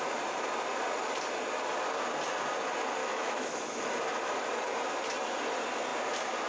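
Gas burner flame hissing steadily as it heats the back of a bronze mirror, with a brief dip in level a little under four seconds in.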